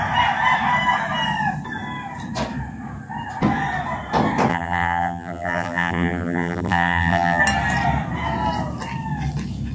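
Chickens calling over and over, a rooster's crow among them, with a few sharp clinks of a spoon against a glass bowl.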